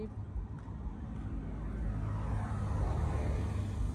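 Road traffic noise: a low rumble throughout, with a passing vehicle swelling louder over the last couple of seconds.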